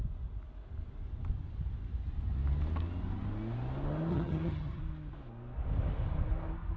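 Seat Leon Cupra R's turbocharged four-cylinder engine accelerating hard away from the junction. The revs climb, drop at an upshift about four and a half to five and a half seconds in, then climb again.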